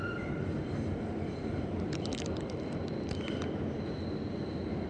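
R188 subway car on the 7 line running underground: a steady rumble of wheels on rail. A high wheel squeal fades out in the first half second, a quick cluster of sharp clicks comes about two seconds in, and a thin high whine begins near the end.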